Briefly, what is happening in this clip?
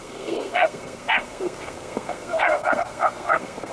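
Shetland sheepdogs barking in short, sharp yips: two single barks.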